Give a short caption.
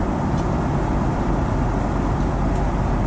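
Steady, loud cabin noise inside a Boeing 777-200ER in flight: a continuous roar of airflow and engines, heaviest in the low range, with no changes.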